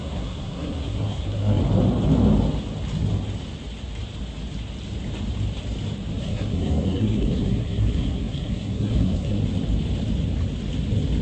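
Heavy rain falling in a steady hiss, with thunder rumbling: a loud swell about one and a half seconds in, then a longer rolling rumble through the middle.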